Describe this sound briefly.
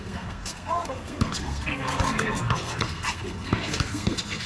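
Basketball bouncing on an outdoor hard court during a pickup game: sharp, irregularly spaced thuds through the whole stretch, with faint shouts and talk from the players.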